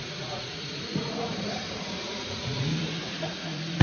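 Electric motor and propeller of a small indoor foam RC plane running in flight, with a steady high whine, inside a large sports hall, over background voices.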